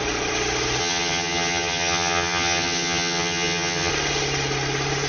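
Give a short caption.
Tub grinder grinding round hay bales: a loud, steady diesel engine drone over the grinding noise.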